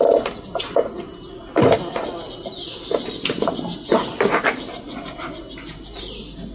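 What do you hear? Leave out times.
Clicks and knocks of plastic poultry feeders and cord being handled.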